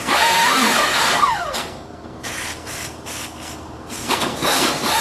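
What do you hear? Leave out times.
Handheld pneumatic air tool cutting out a rotten, rusted sheet-metal battery box, run in bursts.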